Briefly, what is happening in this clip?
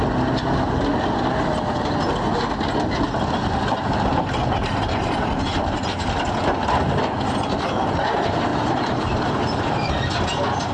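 Armoured tracked bulldozer running hard, its tracks and blade clattering as it crushes a car.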